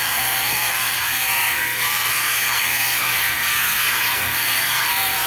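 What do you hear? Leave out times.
Cordless Arco pet clipper running steadily, shaving a standard poodle's coat around the base of the tail. A steady electric buzz, wavering slightly as the blade works through the hair.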